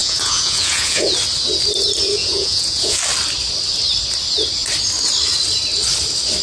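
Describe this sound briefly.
Steady high-pitched insect buzz with faint short chirps, broken by a few sharp snaps and rustles of leafy greens being picked by hand.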